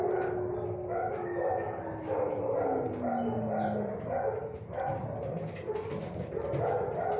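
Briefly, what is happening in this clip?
Shelter kennel dogs barking in repeated runs of short barks.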